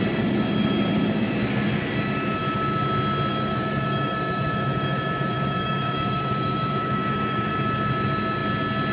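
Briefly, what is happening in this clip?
Helicopter cabin noise in flight: the steady drone of the engine and rotors with a constant high whine over it.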